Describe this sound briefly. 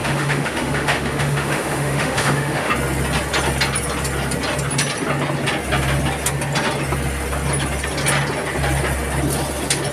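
Crawler excavator travelling, heard from inside its cab.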